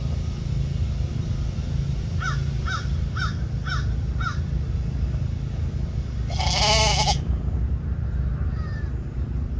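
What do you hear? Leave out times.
A few short, harsh animal calls over a steady low rumble.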